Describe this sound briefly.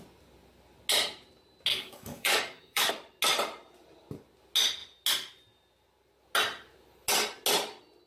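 Hammer blows on a metal bicycle frame: about fifteen sharp, ringing metallic strikes at an uneven pace, with short pauses between groups. The blows are knocking cut remnants off the frame tube.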